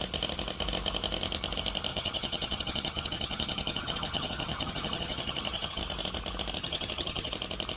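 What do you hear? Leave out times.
OKMO R30 miniature Panhead-style V-twin four-stroke gasoline model engine running steadily, a fast, even popping rattle from its small cylinders and exhaust.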